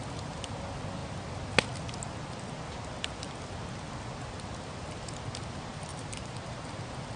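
Campfire logs burning with a faint low hiss and scattered crackles, one sharp pop about one and a half seconds in and a smaller one about a second and a half later.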